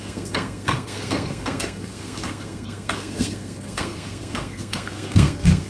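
Scattered light clicks of china teacups, saucers and plates being handled on a table, with two dull thumps close together near the end.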